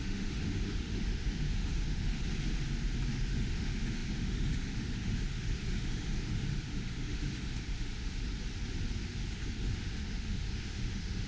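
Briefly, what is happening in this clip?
Seljalandsfoss waterfall: a loud, steady rush of falling water pounding into its plunge pool, heard close up from behind the fall.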